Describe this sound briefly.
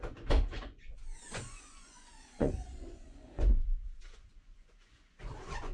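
The rear tailgate of a VW T4 van being unlatched and lifted open, heard from inside the hollow cargo area: a run of sharp clunks and knocks.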